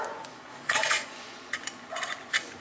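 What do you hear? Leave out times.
Sharp metallic clinks and clatters of small tools handled on the workbench during soldering work.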